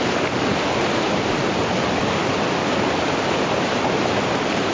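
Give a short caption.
River whitewater rushing steadily through a rapid and its standing wave, a loud, even, unbroken water noise.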